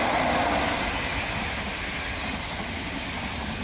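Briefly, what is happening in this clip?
MÁV class V43 electric locomotive hauling passenger coaches through at speed.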